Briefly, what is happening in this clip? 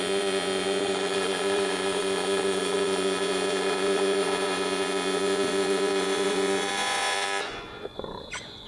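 Square-wave AC TIG welding arc on cast aluminum, buzzing steadily.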